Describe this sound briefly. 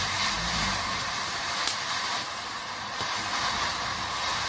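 Jombo Rocket Fountain 20 firework fountain going off.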